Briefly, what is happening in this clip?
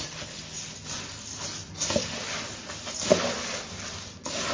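Metal spoon stirring dry puffed rice in a stainless steel bowl: a steady rustling of the light, crisp grains. A few times the spoon scrapes or knocks against the side of the bowl.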